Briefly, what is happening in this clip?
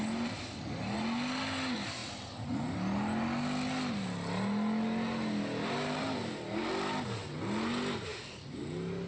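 Formula Offroad hill-climb race car engine revving hard, its pitch swinging up and down again and again as the car claws up a steep dirt slope.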